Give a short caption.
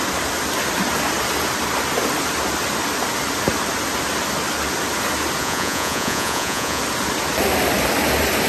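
Steady rush of river water flowing over rocks, with a few light splashes from someone wading and bathing.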